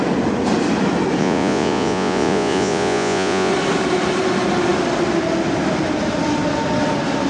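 Metro train running at the platform, a rumble of wheels and machinery with a motor whine that falls steadily in pitch, typical of a train braking to a stop.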